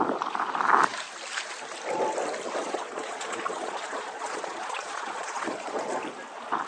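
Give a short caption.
Choppy water slapping and splashing against the hull of a small mini pontoon boat (Pond Prowler 10) under way, with wind on the microphone. It goes irregularly.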